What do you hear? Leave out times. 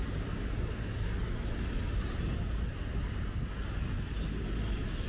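Street ambience of road traffic on rain-wet roads.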